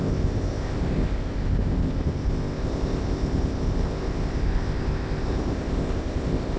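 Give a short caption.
Car driving steadily along a road: continuous low road and engine rumble without a break.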